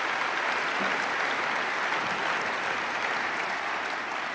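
Large seated audience applauding, a dense steady clapping that begins to die away near the end.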